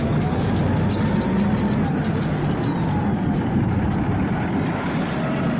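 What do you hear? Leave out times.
Diesel engine of an International 442 paddle wheel scraper idling steadily, with a faint whine that wavers up and down in pitch above the engine note.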